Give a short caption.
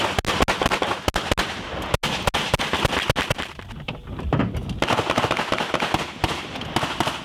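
Handgun fire in rapid strings of shots, nearly continuous.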